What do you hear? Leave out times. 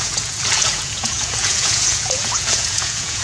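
Water sloshing and splashing as long-tailed macaques swim and play in a pool, with scattered small splashes and a steady low rumble underneath.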